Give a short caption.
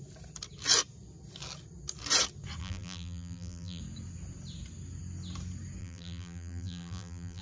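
A file rasping across the cutting teeth of a chainsaw chain as it is sharpened by hand: two runs of quick back-and-forth strokes.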